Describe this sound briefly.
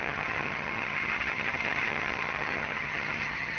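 Go-kart on track recorded onboard: a continuous rushing noise with the kart's motor whining underneath, the whine rising and falling in pitch as the kart speeds up and slows through the corners.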